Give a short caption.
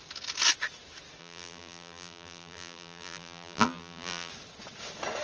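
Paper towels rustling and scraping as a cooking pot and dishes are wiped clean of thick pumpkin-stew residue.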